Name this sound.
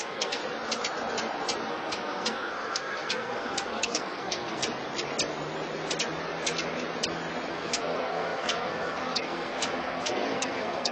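ticking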